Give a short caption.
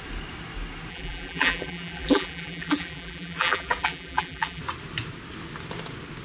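Plastic squeeze tube of lip balm being handled and squeezed out: a few light clicks.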